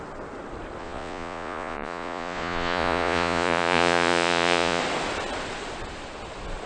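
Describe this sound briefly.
Small waves breaking and washing up a sandy beach.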